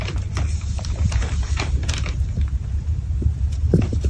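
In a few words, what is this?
plastic bag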